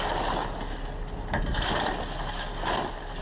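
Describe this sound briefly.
Mainsail being dropped on a small sloop: sail cloth rustling, with several sharp clicks and knocks from the rig as it comes down, over a steady low rumble.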